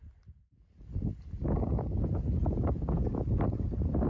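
Wind buffeting the microphone: a loud, rumbling, crackling rush that starts about a second in.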